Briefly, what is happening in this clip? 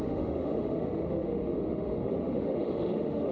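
Motor scooter riding in city traffic: its small engine hums under a loud, steady rush of wind on the microphone.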